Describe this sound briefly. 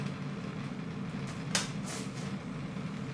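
Glass electric kettle rumbling steadily as the water nears 100 °C and vapour bubbles begin to persist and rise: the approach to a full boil.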